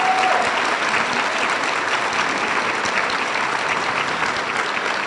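Audience applauding: steady clapping from a hall full of people that slowly dies down toward the end.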